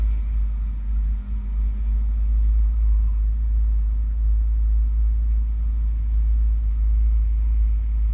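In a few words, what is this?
car engine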